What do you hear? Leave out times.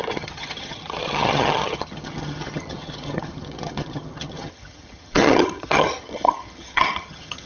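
Leather being worked by hand.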